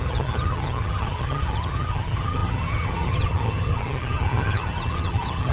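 A siren yelping: a quick rising-and-falling tone that repeats about twice a second over a steady low rumble.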